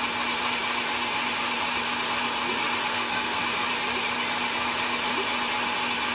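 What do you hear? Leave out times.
Band sawmill running steadily as its blade cuts lengthwise through a large mahogany log: a constant loud whir with a steady hum, unchanging throughout.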